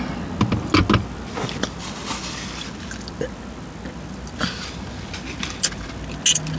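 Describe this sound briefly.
Close-miked eating sounds: wet mouth smacks and chewing clicks from someone eating a crepe.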